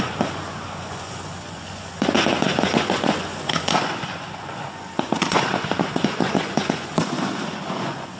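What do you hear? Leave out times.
Display fireworks going off: sharp single bangs of aerial shells bursting, with stretches of crackling hiss between them.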